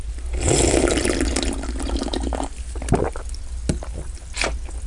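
Close-up sipping of Dr Pepper over ice cubes from a glass: about two seconds of slurping fizz starting half a second in, then a few short soft clicks.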